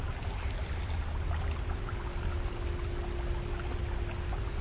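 Outdoor background sound: a steady low rumble under a faint even hiss, with no distinct event.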